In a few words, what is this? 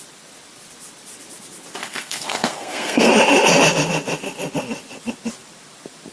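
kitten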